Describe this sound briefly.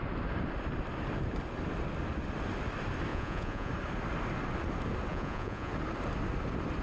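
Wind rushing over the microphone of a rider on a Voro Motors Emove Roadrunner electric bike at speed.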